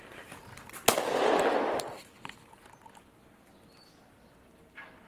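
A sudden sharp bang about half a second in, followed by about a second of loud rushing noise that dies away, then a few faint clicks.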